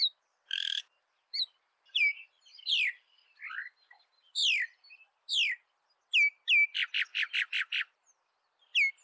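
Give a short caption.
Common myna calling: a varied string of short whistles, gliding chirps and rapid chattering trills, delivered in phrases with brief pauses between them.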